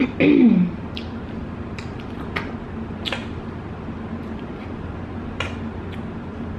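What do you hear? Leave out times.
Close-up eating sounds from a seafood boil: scattered sharp clicks and taps of cutlery, dishes and food being handled, over a steady low hum.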